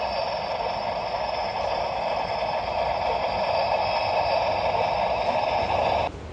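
Sound decoder of a G scale Trainline45 HSB 99-5902 Mallet model steam locomotive playing a steady hiss through the model's speaker. It cuts off suddenly near the end, and a brief burst follows just after.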